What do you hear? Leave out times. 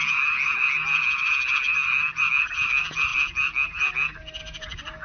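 A chorus of many frogs calling together, a steady, dense, fast-pulsing trill.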